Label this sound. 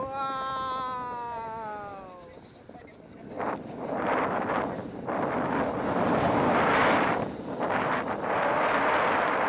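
wind noise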